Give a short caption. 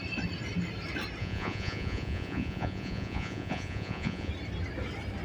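Passenger coaches rolling slowly along the rails as a train pulls into a station: a steady rumble with wheels clicking over rail joints and a thin squeal from the wheels now and then.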